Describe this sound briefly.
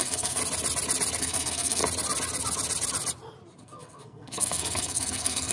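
Sanding on the cast-iron body of a breast drill.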